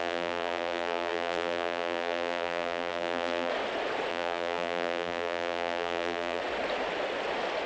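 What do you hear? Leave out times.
Steady rush of a fast-flowing river running high with spring water.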